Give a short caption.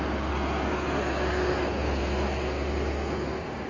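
A vehicle driving past.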